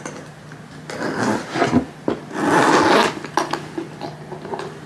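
Metal zip of a Louis Vuitton Alma BB handbag being worked: a couple of short rasps, then a longer, louder one about three seconds in, followed by a few light clicks.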